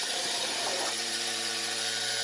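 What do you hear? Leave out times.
Steady machine noise.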